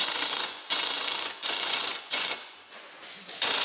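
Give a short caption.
Pneumatic butterfly impact wrench hammering on a puller's forcing screw, working a tight, seized pulley off a water pump shaft.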